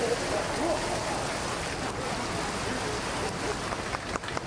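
Heavy rain falling steadily, a loud even hiss, with a few sharp ticks near the end.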